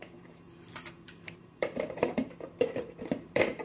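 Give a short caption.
Plastic food tub's lid being handled and pressed shut: a few faint taps.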